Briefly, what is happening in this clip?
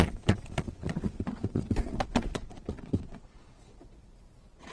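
Handling noise: scattered knocks, clicks and scrapes of objects being moved about.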